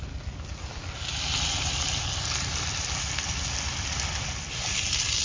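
Potato-stuffed paratha sizzling in butter on a hot iron tawa, the hiss setting in about half a second in. A sharp knock near the end.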